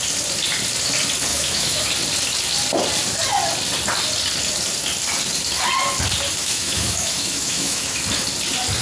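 Steady frying sizzle from food in a pan on a gas stove, with a single sharp click about two and a half seconds in.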